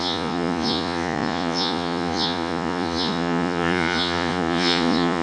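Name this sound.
diesel locomotive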